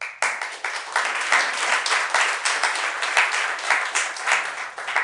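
Audience applauding: many hands clapping together, starting a moment in and keeping up steadily.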